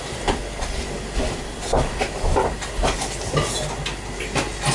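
Scattered light knocks and clinks, about half a dozen, of a metal box grater and other kitchen things being handled.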